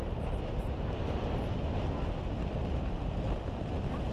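Steady low rumble of wind buffeting the microphone on the deck of a whale-watching boat at sea, mixed with the boat's engine.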